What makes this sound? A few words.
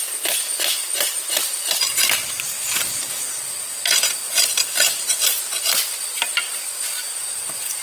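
wood chopping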